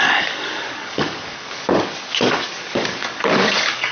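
Handling noise from a plastic cordless drill battery pack being picked up and moved: a string of short knocks and rustles about half a second apart, the loudest near the end.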